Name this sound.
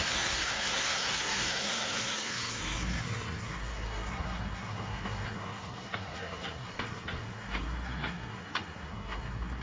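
gravel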